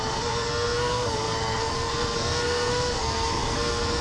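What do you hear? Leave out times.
Kawasaki superbike's inline-four engine heard from its onboard camera at racing speed.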